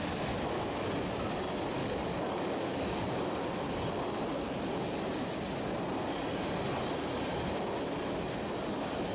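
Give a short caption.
A train passing close by, its wheels running steadily and loudly on the rails.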